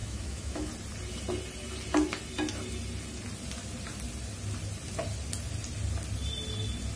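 Chopped onions sizzling in oil in a stone-coated nonstick frying pan, with a wooden spoon stirring them and knocking against the pan a few times about a third of the way in.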